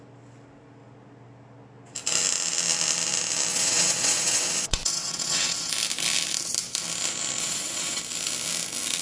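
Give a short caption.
Wire-feed (MIG) welder arc crackling as beads are laid on steel, in four runs separated by short pauses.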